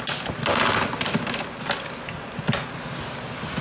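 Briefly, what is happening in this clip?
Handling noise at a workbench: a desoldering gun's power cord being uncoiled and the gun laid down on a cutting mat, giving a few scattered knocks and clatters.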